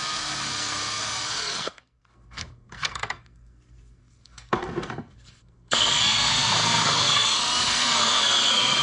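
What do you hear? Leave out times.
Cordless drill running in three bursts.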